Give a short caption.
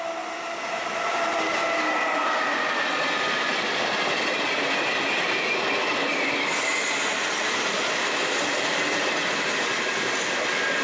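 FS E464 electric locomotive and its passenger coaches rolling slowly past while braking into a station, with a steady high-pitched squeal from the wheels.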